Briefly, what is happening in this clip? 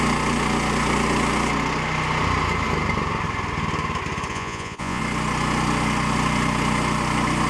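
Woodland Mills HM122 portable bandsaw mill's gasoline engine running steadily. Its level and pitch shift abruptly a few times.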